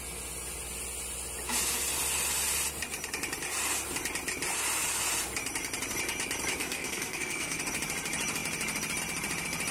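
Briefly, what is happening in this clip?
Borewell drilling rig and its truck-mounted Excel XRV 1200 air compressor running: after a brief lull the machinery comes up to a loud, steady run.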